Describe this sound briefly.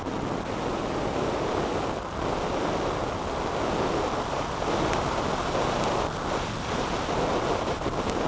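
Wind rushing over the microphone of a spy camera mounted on a Starfire 48-inch EPP flying wing gliding with no motor.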